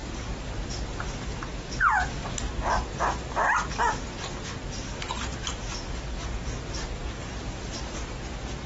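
Nine-day-old Entlebucher Mountain Dog puppies squeaking: one falling squeal about two seconds in, then a quick run of short squeaks, over a steady low hum.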